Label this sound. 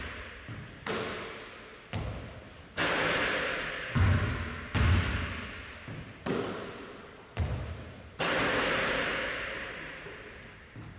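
basketball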